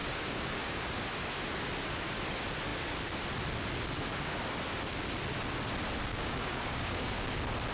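Very loud, steady rush of wind over the onboard camera microphone of an S800 Sky Shadow FPV flying wing in flight, a flat hiss with no clear motor tone.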